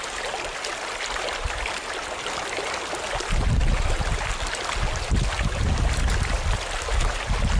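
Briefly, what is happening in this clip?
Shallow river water running with a steady rush.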